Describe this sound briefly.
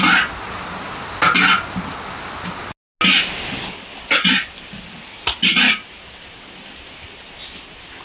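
Green peppers stir-frying in a large iron wok: a steady sizzle.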